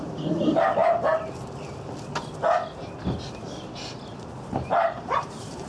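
Dogs barking in short, sharp barks: a few in quick succession about a second in, one near three seconds, and a few more around five seconds.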